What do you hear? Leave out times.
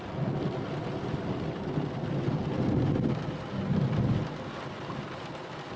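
Steady rain falling in a thunderstorm.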